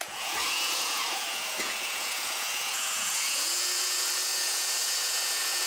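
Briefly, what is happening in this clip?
Cordless drill running steadily, drilling bolt holes through a widebody fender-flare panel on a car body.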